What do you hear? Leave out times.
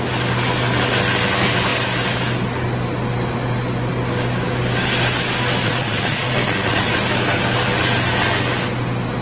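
Handheld fiber laser welder in remote cleaning mode firing at a steel plate.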